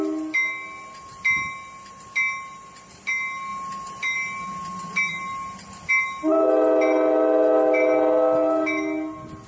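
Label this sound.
train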